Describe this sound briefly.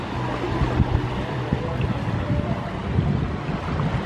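Small waves washing over the shallows at the water's edge, with wind buffeting the microphone.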